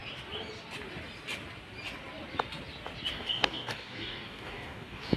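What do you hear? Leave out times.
Birds chirping faintly here and there, with a few sharp clicks.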